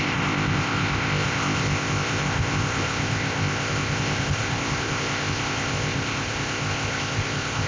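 Gas furnace in-shot burners firing: a steady rushing noise of the flames with a low hum underneath.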